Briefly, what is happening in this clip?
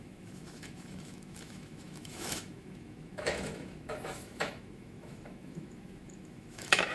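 Kitchen clatter of metal utensils and cookware.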